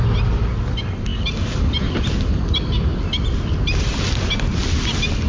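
Birds chirping in short, irregular calls, over a steady low background rumble.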